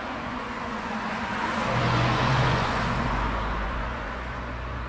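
A car driving past, its tyre and road noise swelling to a peak about two to three seconds in and then fading, with a low engine hum that starts at the swell and keeps going.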